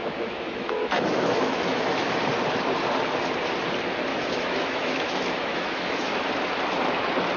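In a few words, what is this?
telephone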